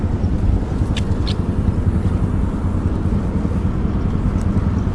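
Boat engine running with a steady low rumble, with two faint short ticks about one to one and a half seconds in.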